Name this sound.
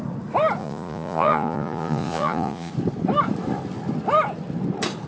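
dog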